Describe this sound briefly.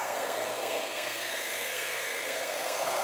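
Handheld hair dryer running steadily, blowing wet acrylic paint across a canvas; its whoosh swells and fades as it is moved around.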